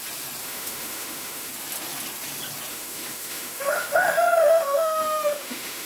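A rooster crowing once, about four seconds in: a single crow of nearly two seconds that rises at the start and then holds a long, slightly falling note, over a faint steady hiss.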